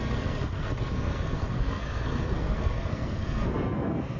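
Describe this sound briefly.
KTM 390 Adventure's single-cylinder engine running steadily on the move.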